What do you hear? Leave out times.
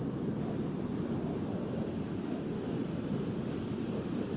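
A stepped man-made waterfall running in heavy spate after a lot of rain, with water pouring down the steps in a loud, steady rush.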